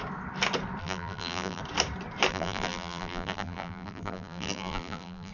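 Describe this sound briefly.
Socket ratchet clicking in irregular short runs as a rear-set saver bolt on a Honda Grom is wound in and tightened, with small knocks of metal tools between the runs.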